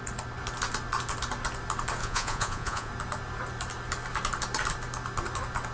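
Typing on a computer keyboard: a faint, irregular run of key clicks as a sentence is typed.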